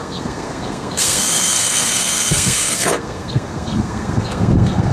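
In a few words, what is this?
cordless drill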